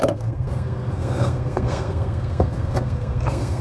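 Rubber intake hoses being worked by hand onto the ends of an aluminium intake Y-pipe: light handling clicks and a brief rubbing scrape near the end, over a steady low hum.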